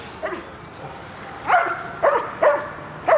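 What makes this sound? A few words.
dog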